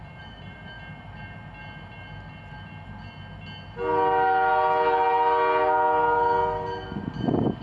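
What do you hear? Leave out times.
CN diesel freight locomotive's air horn blowing long, long, short.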